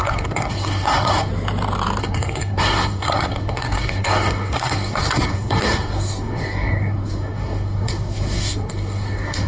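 Scissors snipping through patterned paper in a run of short cuts, then a sharp knock about five and a half seconds in, followed by faint paper handling.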